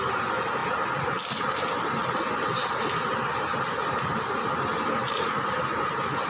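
Steady background hum and hiss, with three short soft clicks about one and a half seconds in, at three seconds and past five seconds.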